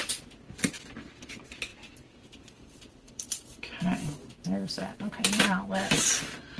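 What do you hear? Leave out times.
Small handling noises of craft materials on a cutting mat: rustles, light taps and clicks as a sign and its wire hanger are worked by hand.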